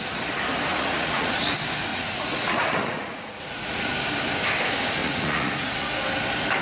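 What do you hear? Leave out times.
Optimizing cross-cut saw line running: steady machinery and conveyor noise.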